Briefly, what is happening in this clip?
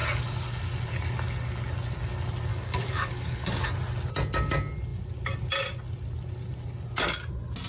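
Diced potatoes and bell peppers frying in a cast-iron skillet, sizzling steadily while a spoon stirs and scrapes them, with frequent sharp clicks and knocks of the spoon against the pan. A steady low hum runs underneath.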